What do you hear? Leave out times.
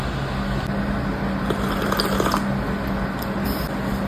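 Eating sounds: soft flour-tortilla tacos being handled, folded and bitten.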